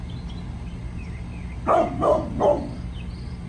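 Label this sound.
dog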